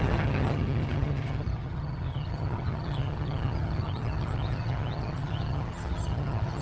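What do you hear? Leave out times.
Freight train of gondola cars passing close: steel wheels rumbling on the rails with a rapid clickety-clack over the rail joints.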